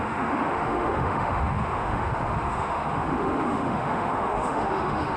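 Distant jet engines of taxiing airliners making a steady hiss and rumble, with strong wind buffeting the microphone in the low end. A few faint bird chirps come near the end.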